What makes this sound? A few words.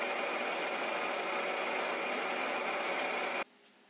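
lathe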